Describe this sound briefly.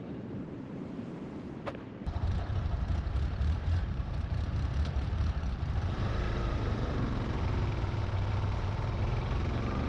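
A dual-sport motorcycle engine running steadily at idle.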